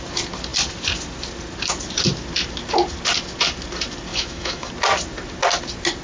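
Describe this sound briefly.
Irregular small clicks and a few short scrapes of a Phillips screwdriver and the metal RAM access cover being fitted and screwed back onto the bottom edge of an aluminium iMac.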